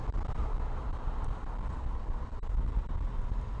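Steady low rumble of a motorcycle being ridden through city traffic: engine, wind and road noise picked up by a camera on the bike.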